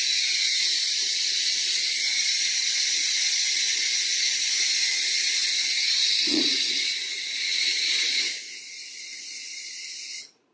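Compressed air hissing steadily from an ACF bonding machine's pneumatic press during its automatic bonding cycle. The hiss drops to a lower level about eight and a half seconds in and cuts off suddenly near the end, with a brief soft thump midway.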